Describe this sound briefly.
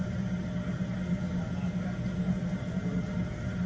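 Steady low mechanical hum.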